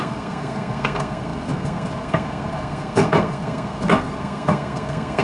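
Screws being worked out of a machine's plastic side casing by hand: irregular sharp clicks and taps, two of them louder about three and four seconds in, over a steady low hum.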